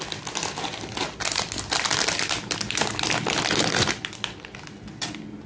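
Thin clear plastic packet crinkling and rustling as a pair of earrings on a card is handled and taken out of it, for about four seconds. Then it goes quieter, with a single soft click.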